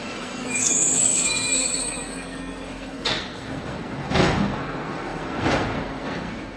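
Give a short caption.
Subway train standing at a platform.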